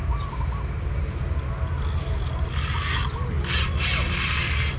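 Fishing reel being cranked while playing a hooked fish: two spells of rasping whirr, one about three seconds in and a longer one from about four seconds, over a steady low rumble.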